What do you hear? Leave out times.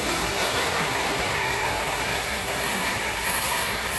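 Trenitalia double-deck regional passenger train passing on the rails.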